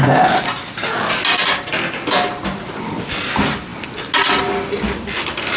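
A drum struck a few separate times with a stick, each hit leaving a short pitched ring, as the drum is being tuned by ear.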